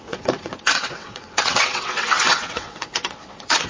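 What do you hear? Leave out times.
Small screws and a screwdriver clicking and clinking as case screws are taken out of a Druck DPI-620 calibrator's plastic housing and set down on the workbench. Sharp irregular clicks are mixed with short scraping and handling noise.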